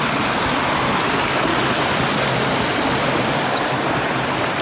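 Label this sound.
stream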